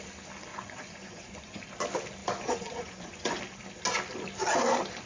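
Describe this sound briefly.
Chicken in sambal sauce simmering and bubbling in a metal pan.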